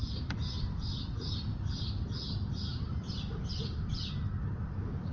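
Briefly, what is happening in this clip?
A bird calling.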